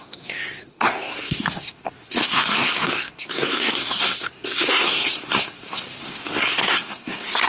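Fabric bag and its contents rustling and crinkling in irregular bursts as it is rummaged through close to the microphone.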